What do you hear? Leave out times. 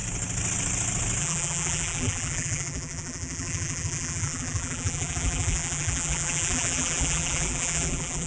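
A 1969 Chevy C-10 derby truck's engine running steadily as the truck is driven.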